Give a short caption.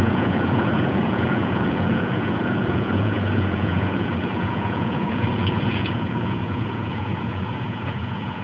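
Suzuki Swift Sport's 1.6-litre four-cylinder engine, breathing through a homemade open dual-funnel air filter, heard from inside the cabin.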